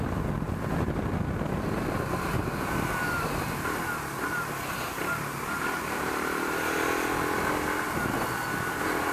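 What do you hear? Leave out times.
Suzuki GSX-R150's single-cylinder engine running under way through traffic, its note shifting in pitch as the bike slows and picks up speed, over a constant rush of wind noise on the bike-mounted microphone.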